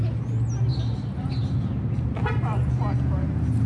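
Street traffic noise dominated by a steady low hum of an idling motor vehicle engine, with a faint voice briefly about two and a half seconds in.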